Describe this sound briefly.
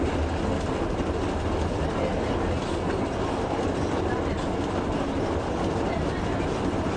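A vintage train running along the track, heard from inside its driver's cab: steady running noise of wheels on rails and the engine.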